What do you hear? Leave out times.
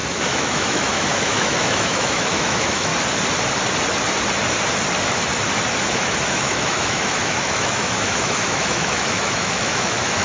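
Water rushing and splashing over rocks in a small rocky cascade.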